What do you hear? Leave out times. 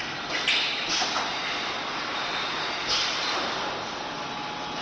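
Pneumatic piston filling machine for thick sauce running, over a steady mechanical noise.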